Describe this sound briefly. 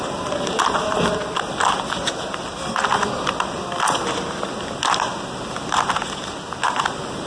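Stickerless plastic 3x3 Rubik's cube having its faces turned through a solving algorithm: a dozen or so short plastic clicks and clacks, irregularly spaced and some in quick pairs.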